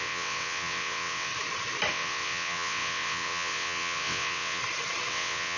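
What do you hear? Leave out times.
Chicken pieces with onion and garlic frying in a metal pot, a steady sizzle. A slotted metal spoon knocks and scrapes against the pot.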